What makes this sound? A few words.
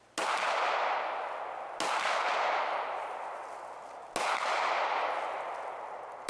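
pistol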